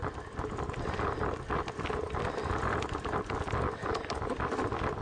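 Bicycle rolling over a gravel track: tyres crunching and rattling on loose stones, with wind rumbling on the microphone.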